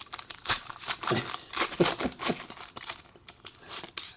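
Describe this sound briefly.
Foil wrapper of a 2013 Elite football card pack crinkling and tearing as it is ripped open by hand.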